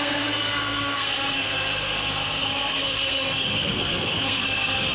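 Tractor-driven circular saw bench ripping a log lengthwise, the blade cutting steadily through the wood with a loud hiss over the steady hum of the engine.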